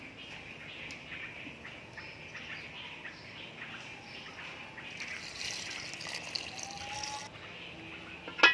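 Water poured from a plastic jug into a steel pot of soup, a hiss that stops abruptly, over birds chirping. Near the end, two sharp metallic clanks.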